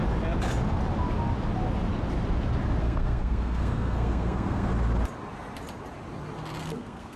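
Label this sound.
traffic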